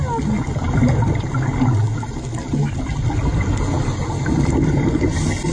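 Underwater rumble and bubbling picked up by a dive camera, with a hiss of a scuba diver's exhaled bubbles near the end.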